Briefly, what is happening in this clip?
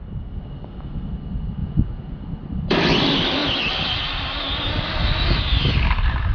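Electric RC drag car's brushless motor on a 6S LiPo making a full-throttle test pass: a faint steady whine.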